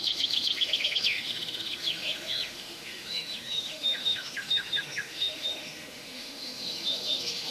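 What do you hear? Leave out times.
Birds chirping and trilling high up in the tree canopy.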